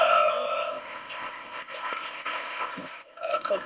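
A football team breaking the huddle with one loud shout in unison on the count of three. The shout is held for about a second and trails off, leaving a softer open-air hubbub. A voice starts talking near the end.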